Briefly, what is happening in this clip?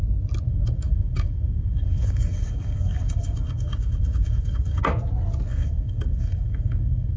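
Small clicks and light scraping of tiny phone parts and a precision screwdriver working screws into an iPhone X's replacement screen, over a steady low hum.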